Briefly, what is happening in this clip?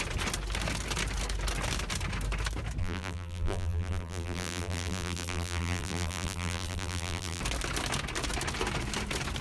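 Hailstones and heavy rain hitting a car's windshield and body, heard from inside the car: a dense, unbroken clatter of small impacts.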